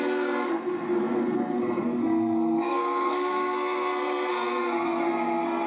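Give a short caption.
Steam locomotive whistle blowing one long, steady blast that sounds several notes together, chime-like.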